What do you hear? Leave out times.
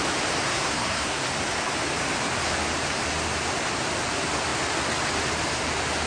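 Steady, even hiss of outdoor background noise, with a faint low hum at times and a few faint clicks.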